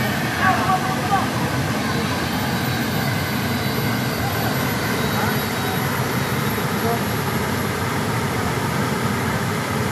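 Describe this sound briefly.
Steady rush of a small waterfall pouring into a shallow rock pool, with the voices of people bathing in it.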